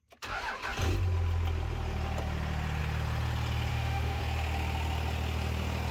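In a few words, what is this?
diesel engine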